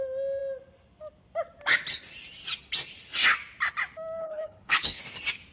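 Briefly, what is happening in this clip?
Infant long-tailed macaque crying: short, steady whimpering coos alternate with loud, shrill screams that rise and fall in pitch.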